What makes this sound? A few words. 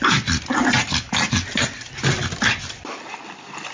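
dog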